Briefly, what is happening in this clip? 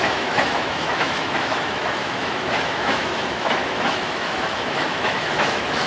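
Freight train of tank wagons rolling past, its wheels clicking repeatedly over rail joints above a steady rumble.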